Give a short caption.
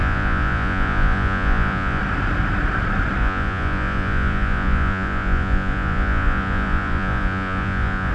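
Kawasaki jet ski engine running at a steady cruising speed, a constant drone with a steady hiss over it, easing slightly in level over the stretch.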